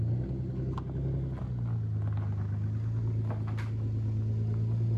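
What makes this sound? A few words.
car engine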